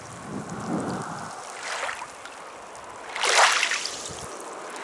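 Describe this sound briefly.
Small waves washing onto the shore of a calm bay.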